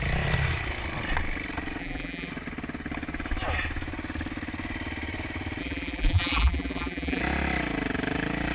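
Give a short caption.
Yamaha YZ426F four-stroke single-cylinder dirt bike engine running at low revs, its pitch rising and falling with the throttle.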